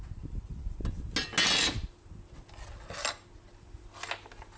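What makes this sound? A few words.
metal plate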